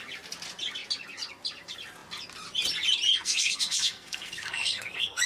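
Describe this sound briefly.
Pet budgerigars chirping and chattering with quick high calls, mixed with short bursts of wing flapping.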